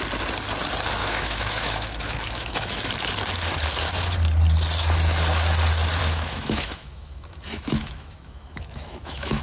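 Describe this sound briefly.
Aluminium foil crinkling and baking paper rustling as a large foil-wrapped roast is unwrapped by hand, a long stretch of dense crackle.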